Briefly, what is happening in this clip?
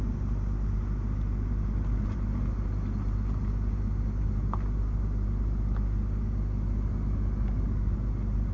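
Nissan Note e-Power driving on a winding road: a steady low rumble of drivetrain and road noise.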